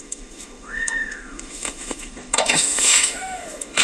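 Steel dishes clattering sharply near the end as raw fish pieces are handled in a steel plate, after a few softer handling noises. A short high call that rises and then falls is heard about a second in.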